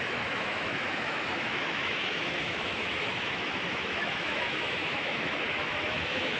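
Steady rush of falling water from Elephant Falls, an even, unbroken hiss that neither rises nor falls.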